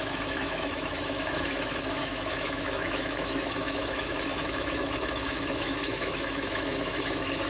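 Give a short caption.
Kitchen tap running steadily into a bowl of water in a stainless steel sink, splashing as lamb trotters are washed by hand, with a few light knocks.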